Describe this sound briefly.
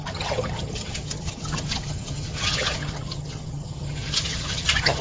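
Wet mesh net trap being shaken out into a metal pot of water: water trickling and small scattered splashes as the catch drops in.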